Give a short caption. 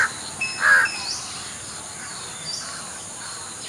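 Harsh, caw-like bird calls.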